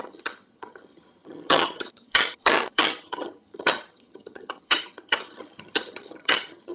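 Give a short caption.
Irregular knocks, clatters and short scrapes of wooden parts being handled and re-clamped in a benchtop vise: a wooden block and the brace's round wooden head being set between the vise jaws.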